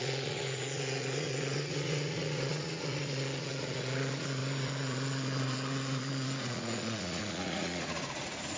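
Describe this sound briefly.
John Deere pulling tractor's diesel engine at full throttle, hauling a weight-transfer sled.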